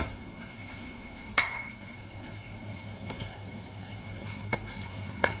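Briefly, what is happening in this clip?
Onion sizzling as it drops into hot olive oil in a saucepan.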